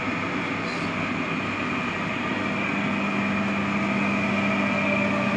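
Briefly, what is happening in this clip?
Kitchen range hood extractor fan running with a steady hum and whir.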